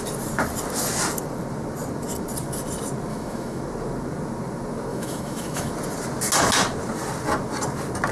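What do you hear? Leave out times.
Clicks and knocks of a plug-in circuit card being worked out of its card-edge slot in a network switch chassis and handled.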